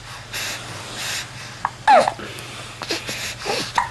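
Soft, close breathing puffs from young children, with one short vocal squeak falling in pitch about two seconds in and a brief click near the end.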